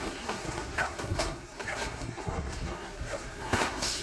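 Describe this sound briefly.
Sheep bleating in short calls, mixed with metallic clanks and rattles from the steel sheep-handling crate and gates.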